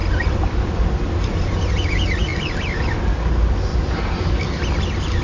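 Steady low rumble of water churning out of the hydroelectric dam's turbines. Faint high chirps come in about one and a half seconds in.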